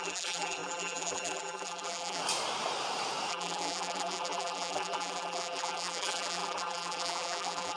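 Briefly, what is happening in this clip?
A capuchin monkey tearing at a maripa palm: sharp snaps and cracks of breaking palm material stand out at irregular moments.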